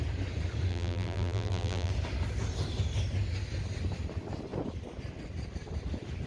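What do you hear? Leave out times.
Freight train of open-top hopper cars rolling past at steady speed: a steady low rumble of wheels on rail, with repeated clicks as the wheels pass over the rail joints.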